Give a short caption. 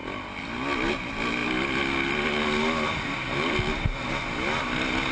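Motocross bike engine revving up and down with the throttle as it is ridden hard, with wind rushing over a helmet-mounted camera's microphone.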